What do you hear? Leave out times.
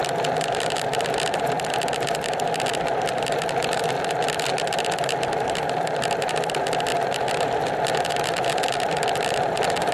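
Steady wind and road noise picked up by a handlebar-mounted camera on a road bicycle riding at speed, with many small rattling clicks from the mount.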